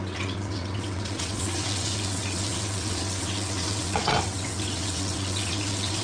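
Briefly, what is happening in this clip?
Pork steaks frying in hot oil in a pan.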